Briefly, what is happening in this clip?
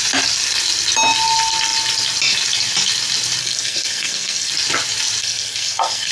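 Chopped garlic sizzling in hot oil in a metal pot.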